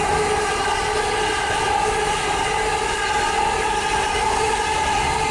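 LNER Class 801 Azuma train passing close by, with a loud steady whine made of several even overtones over the rush of the train. The whine cuts off as the end of the train goes past.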